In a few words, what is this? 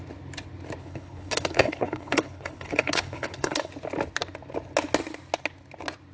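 plastic packaging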